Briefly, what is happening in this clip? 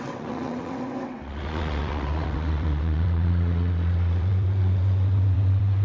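Sports cars accelerating away one after another, their engines revving up through the gears.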